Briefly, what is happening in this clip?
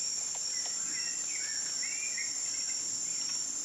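Silence.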